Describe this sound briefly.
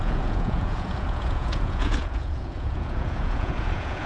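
Wind rumbling over a bike-mounted action camera's microphone, mixed with tyre and road noise from a moving fixed-gear bicycle. A few sharp knocks come from bumps in the road, and motor traffic passes.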